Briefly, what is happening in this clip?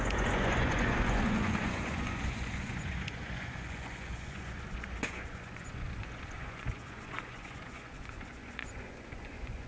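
A van passing close and driving on ahead.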